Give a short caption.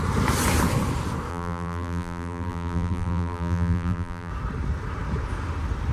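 Airbus A319 jet engines running as the airliner rolls on a wet runway, with wind rumbling on the microphone.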